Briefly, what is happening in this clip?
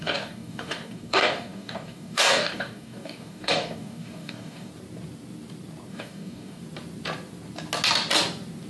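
Scissors cutting through the thin plastic of an armour shin piece as its edge is trimmed.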